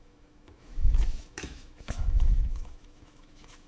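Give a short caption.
A stack of trading cards handled in the hands, cards slid off the pile one by one with a run of soft, irregular flicks and rustles of card stock.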